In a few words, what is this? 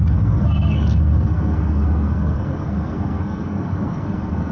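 rumble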